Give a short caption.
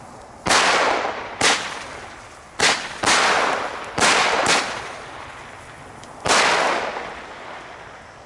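Nico Sweet Sixteen 15 mm, 16-shot firework battery firing.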